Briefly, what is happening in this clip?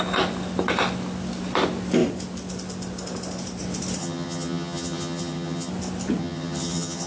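Sharp metallic clicks and taps from hand tools worked at a bicycle crank.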